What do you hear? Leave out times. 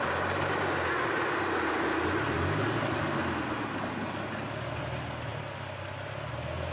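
1998 Acura NSX-T's V6 heard through a GT lightweight aftermarket exhaust from the rear bumper.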